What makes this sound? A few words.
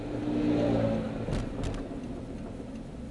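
car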